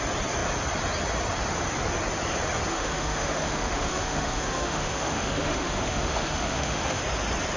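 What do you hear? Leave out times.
Steady high-pitched drone of insects in tropical rainforest over an even background hiss.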